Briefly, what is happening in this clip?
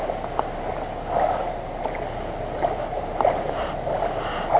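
Water lapping and sloshing against a float tube, with small irregular splashes.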